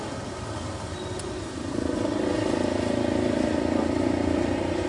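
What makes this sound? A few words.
engine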